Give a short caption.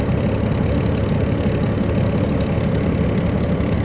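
The Caterpillar C13 ACERT diesel of an MCI D4500CL coach running steadily, heard from aboard the bus, with no revving up or down.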